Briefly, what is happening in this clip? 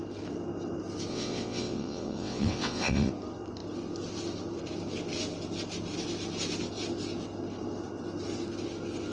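Soft rustling and scraping of plastic-gloved hands rolling food balls in breadcrumbs, over a steady low hum.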